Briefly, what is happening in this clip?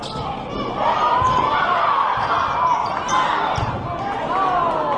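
Volleyball match sounds in a large, echoing sports hall: scattered dull thuds of the ball being hit and bouncing on the court, under many players' and spectators' voices calling and cheering.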